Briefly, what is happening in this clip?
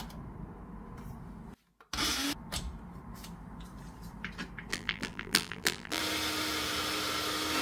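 Light clicks and taps as a plastic spoon scrapes yogurt from its tub onto a glass blender jar and the jar is set in place.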